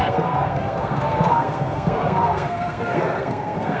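Many people shouting and cheering at once, their voices overlapping with no clear words, during a dragon boat race.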